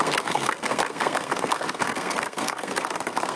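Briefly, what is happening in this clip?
A crowd clapping unevenly, many short sharp claps overlapping, with some chatter mixed in.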